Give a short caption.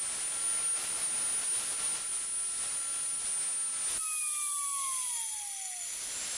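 Small ball bearing spinning at very high speed: a high-pitched whine over a loud hiss, with sudden cuts between takes.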